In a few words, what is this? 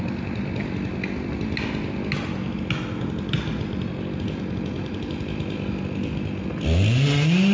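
power tool engine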